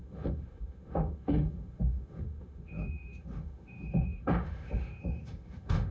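Kitchen knife chopping carrot on a cutting board: short sharp knocks about twice a second.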